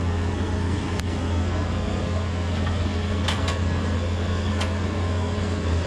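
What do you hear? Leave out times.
Bobcat skid steer's diesel engine running steadily at working speed, with a few sharp knocks scattered through as the steel grapple attachment grabs and shifts boulders.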